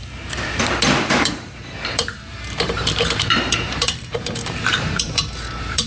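Metal hand tools and engine parts clinking and knocking against each other during an engine teardown, a run of irregular sharp clicks and taps.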